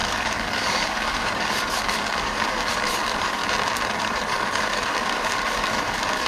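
Handheld gas torch burning with a steady hiss, with a few faint cloth rustles on top.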